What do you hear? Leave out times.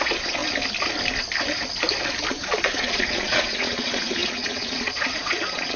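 Steady rush of running water, with light rustling and patting as sticky rice is worked by gloved hands in a plastic basin.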